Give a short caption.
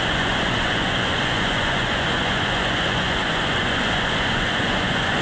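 Whitewater rapids rushing over and around boulders: a loud, steady rush of water.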